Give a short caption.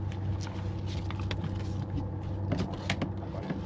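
Scattered small clicks and knocks of fishing tackle and bait being handled in a small boat.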